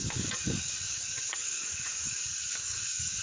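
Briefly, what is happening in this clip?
Cicadas buzzing in a steady, high-pitched drone. Under it come scuffing footsteps on the rock path and a few sharp clicks.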